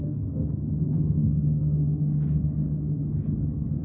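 Aerial cable car cabin moving along its cable: a steady low rumble with a deep hum that grows stronger through the middle and eases near the end, with a few faint clicks.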